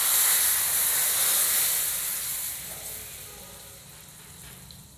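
Hot tadka of oil or ghee with whole red chillies and garlic sizzling loudly as it meets the cooked moong-masoor dal, the hiss dying down over the second half.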